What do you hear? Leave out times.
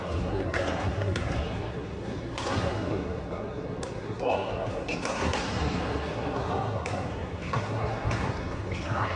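Badminton rackets striking a shuttlecock in rallies: repeated sharp, short hits, with footfalls on the court and voices murmuring in the background of a large hall.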